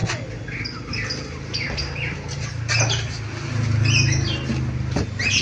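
Small birds chirping in short, scattered calls over a steady low hum, with a few sharp rustles and knocks as newspaper-wrapped papayas are handled.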